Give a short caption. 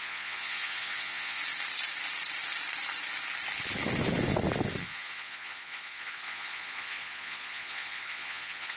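Beef steak sizzling steadily as it sears in a cast iron skillet.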